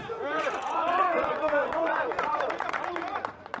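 Several men shouting at once during a shot on goal in a small-sided football match, with a sharp thud of the ball being kicked at the very start and a scatter of sharp knocks through the middle.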